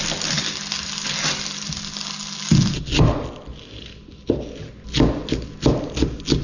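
Butter sizzling in a hot cast iron skillet. About two and a half seconds in, a knife starts chopping an onion on a paper plate, about ten sharp, uneven strikes over the sizzle.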